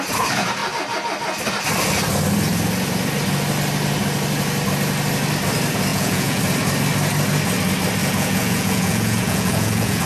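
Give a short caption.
A 1974 MGB's 1.8-litre B-series four-cylinder engine being started for the first time after a nut-and-bolt rebuild.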